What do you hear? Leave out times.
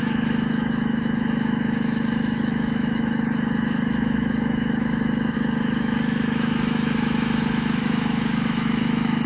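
Walk-behind petrol rotary lawn mower engine running steadily at an even pitch.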